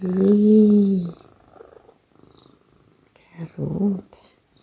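Domestic cat purring softly while being stroked. About half a second in, one long voiced call rises and falls, the loudest sound here.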